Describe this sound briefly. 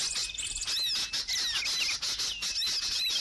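Dense, unbroken chorus of agitated sooty-headed bulbul calls mixed with the chirps and twitters of small birds, many voices overlapping, with short whistled notes now and then: a bird-lure recording meant to draw wild birds in.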